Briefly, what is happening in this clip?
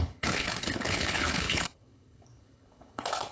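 Small plastic toy kitchen pieces handled and knocked against each other in about six short bursts of rapid clicking and rattling.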